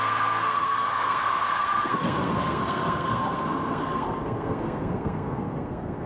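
Heavy rain and rolling thunder, with a loud long high tone over them that slowly fades. The thunder rumble swells from about two seconds in.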